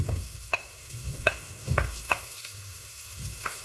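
Garlic sizzling in oil in a frying pan as diced onion is scraped into it off a plate with a wooden spatula, with about eight sharp knocks, some ringing briefly, as the spatula strikes the plate and pan.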